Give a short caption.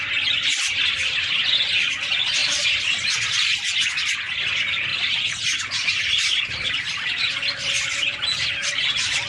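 A flock of budgerigars chattering steadily, a dense high twittering with many small clicks and no breaks.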